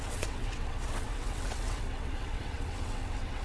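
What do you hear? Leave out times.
A vehicle engine idling steadily, with now and then the rustle and crinkle of plastic bags being opened and handled.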